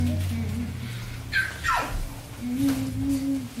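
A voice humming faintly in a few short, low held notes, with a brief falling sound about halfway through.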